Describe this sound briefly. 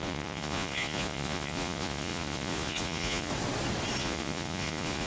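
Plastic lanyard lace (gimp) being handled and pulled tight while weaving: a few scattered soft clicks and crinkles.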